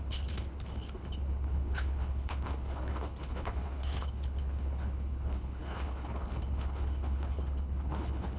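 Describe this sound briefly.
Stacks of bangles on both wrists clinking and jingling in short irregular clicks as the hands pull needle and thread through the fabric, over a steady low hum.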